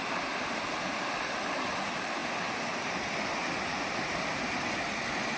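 Floodwater from a swollen stream pouring over a low causeway: a steady rushing noise of churning water with no let-up.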